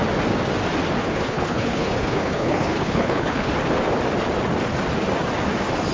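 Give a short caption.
Steady, even wash of trackside noise: racing kart engines in the distance blurred together, with wind on the microphone.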